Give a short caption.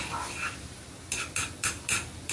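Chopsticks stirring egg soup in a ceramic saucepan, tapping and clicking against the pot's sides in a quick, irregular run of knocks.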